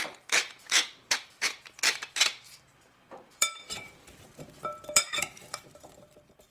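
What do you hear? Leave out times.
Cubes of raw butternut squash knocking and sliding into a glass bowl.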